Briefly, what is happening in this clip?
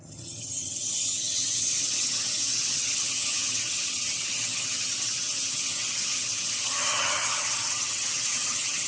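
A grill pan knocks and clatters as it is set on a small tabletop burner.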